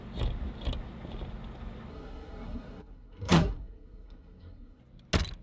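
Pickup truck bed and topper being opened and unloaded: a low steady hum stops about two and a half seconds in, followed by a loud thump and, about two seconds later, a sharp knock.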